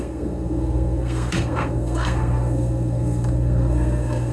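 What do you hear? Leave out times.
Light clicks and taps of hands handling a silicone soap mould and soap embeds.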